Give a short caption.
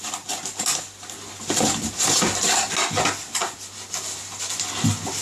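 A small cardboard box being handled and opened by hand: irregular rustling, scraping and light clicks of the cardboard lid and flaps.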